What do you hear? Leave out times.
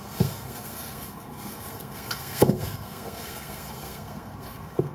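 Groceries being unpacked on a wooden table.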